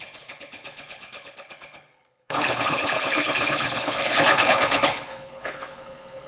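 Gouge cutting an out-of-round natural-edge bowl blank spinning on a Robust wood lathe. At first it is an interrupted cut: a rhythmic knocking of about nine hits a second as the tool meets the blank's high spots each turn, a sign that the blank is not yet trued round. After a short break the cut turns into a louder continuous cutting noise, then the tool comes off a little past halfway and only the lathe's steady hum is left.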